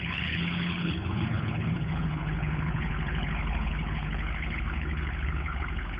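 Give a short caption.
Third-generation Pontiac Firebird's engine idling steadily.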